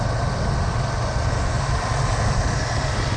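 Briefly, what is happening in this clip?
Motor vehicle on the move: a steady low rumble with a hiss above it.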